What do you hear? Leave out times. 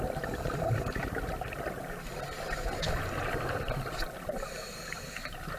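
Scuba regulator breathing underwater.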